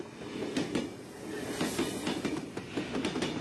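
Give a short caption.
Passenger train running on the rails: a steady low rumble with irregular clicks of the wheels over the track.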